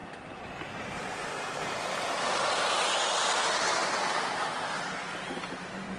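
Rushing water of a runoff waterfall pouring down a roadside rock face, a steady hiss that swells to its loudest about two and a half seconds in as the car passes close by, then fades. It cuts off suddenly near the end.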